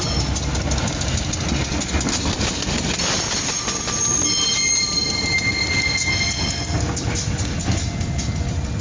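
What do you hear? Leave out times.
CC201 diesel-electric locomotive passing close by: a steady low engine rumble, wheels clacking sharply over rail joints and points, and high thin squealing tones from the wheels.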